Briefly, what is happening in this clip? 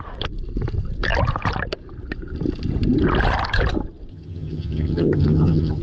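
Seawater rushing and gurgling around an action camera held underwater while diving, a low rumble that swells and fades, with many sharp clicks and knocks scattered through it.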